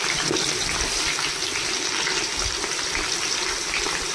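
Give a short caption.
Whole spices crackling and popping in hot oil.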